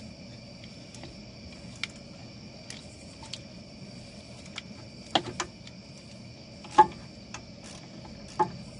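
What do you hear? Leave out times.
Ratchet wrench clicking in short, irregular strokes as the 10 mm bolts holding the power steering rack's heat shield are worked loose.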